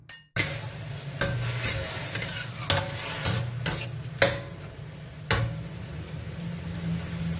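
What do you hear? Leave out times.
Sliced beef with wood ear and white mushrooms sizzling in a steel wok while a metal spatula scrapes and clanks against the pan as they are stir-fried.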